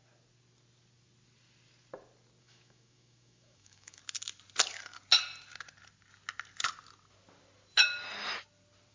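A stainless-steel wire egg separator clinking and tapping against glass bowls as eggs are cracked and separated: one small tap about one and a half seconds in, then a cluster of sharp clinks and taps in the second half. The loudest is a ringing clink with a short rattle about seven and a half seconds in.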